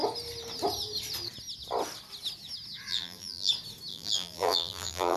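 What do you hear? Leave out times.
A brood of young chicks peeps in a continuous high chorus.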